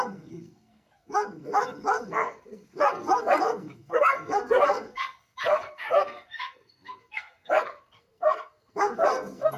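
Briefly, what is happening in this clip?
Dogs barking over and over in fast runs of short barks.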